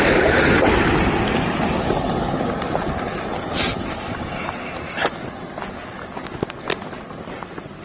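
A car passes close on a gravel track and drives away, its tyre and engine noise loudest at the start and fading steadily over several seconds. A few faint clicks sound in the second half.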